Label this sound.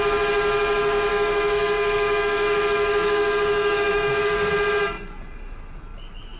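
vehicle horn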